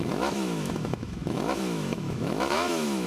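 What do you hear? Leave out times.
2014 Honda VFR800's V4 engine through a GPR aftermarket exhaust, idling steadily and revved in short throttle blips. A few single blips come spread apart.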